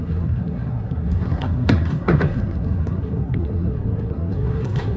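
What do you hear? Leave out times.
Steady low mechanical hum, with a handful of sharp clicks and knocks.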